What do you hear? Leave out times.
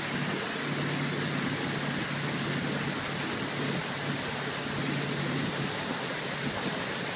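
Motorboat engine running at a steady pitch, under a loud, even rush of water and wind from the boat's wake.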